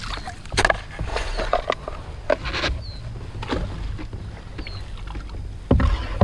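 Knocks and clatter of gear being handled in a plastic kayak as a fish-measuring board is put down, with one sharp knock about half a second in and a run of louder knocking near the end.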